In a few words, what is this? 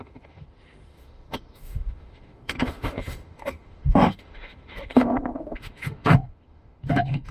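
spanner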